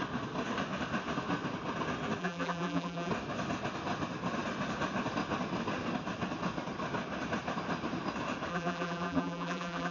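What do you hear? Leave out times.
Freight train cars rolling past at speed, a steady run of steel wheels on the rails with no break.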